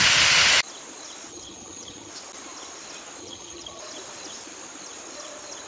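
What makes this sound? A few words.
outdoor ambience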